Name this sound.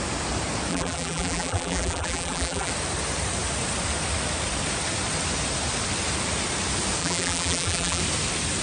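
waterfall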